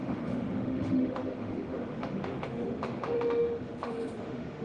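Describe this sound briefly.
Irregular light clicks and taps, single and in short clusters, from budgies clambering and pecking on window blinds, over a low steady hum.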